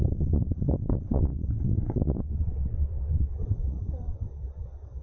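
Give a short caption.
Wind buffeting the camera microphone, a dense low rumble.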